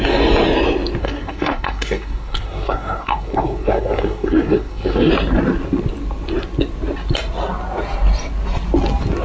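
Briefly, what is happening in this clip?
Close-miked wet mouth sounds of eating: slurping a jelly drink, squishy chewing and swallowing, with irregular sharp lip and tongue clicks.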